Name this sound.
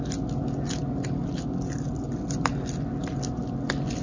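soap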